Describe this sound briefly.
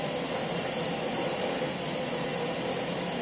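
Horizontal band sawmill running, its electric motor and belt-driven band blade making a loud, steady mechanical whir.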